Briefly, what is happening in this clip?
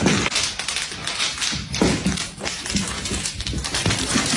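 Dense, irregular tapping and clattering of a small cat toy knocked about on a hard floor by a playing cat.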